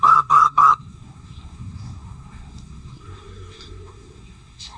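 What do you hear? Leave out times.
Zebra dove (perkutut) singing.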